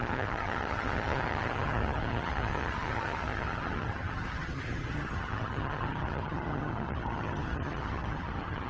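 Road traffic: a steady wash of car tyre and engine noise with a low rumble, and a vehicle going by about halfway through.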